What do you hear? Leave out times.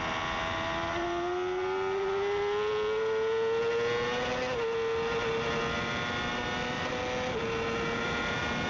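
2006 Yamaha R6's 600cc inline-four racing engine at high revs, heard onboard: its pitch sweeps slowly down and back up through the corners.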